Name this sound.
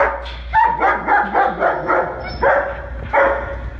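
dog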